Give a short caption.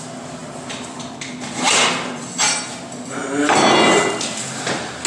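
Scattered knocks and clatters of laminate flooring planks and hand tools being handled and set down on the floor.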